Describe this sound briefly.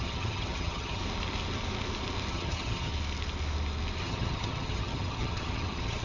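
Chicken and vegetables sizzling steadily in a hot wok over a gas burner, with a quarter cup of water added to the pan.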